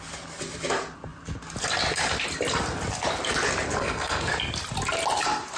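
A couple of light knocks, then water sloshing and splashing in a plastic basin as gloved hands swish and squeeze a sponge in it.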